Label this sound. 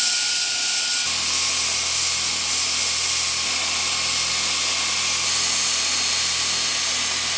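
belt grinder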